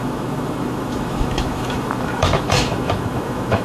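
Hard plastic PSA graded-card slabs clacking as they are handled and set down on a pile: about four sharp clicks and knocks, the loudest two close together a little past the middle.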